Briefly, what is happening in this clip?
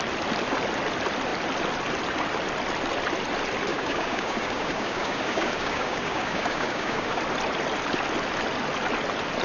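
River water rushing steadily, an even unbroken flow noise.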